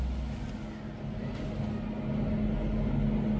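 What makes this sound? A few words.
machine hum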